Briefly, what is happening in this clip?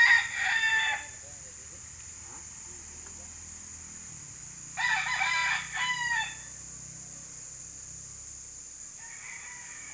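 Gamecock roosters crowing.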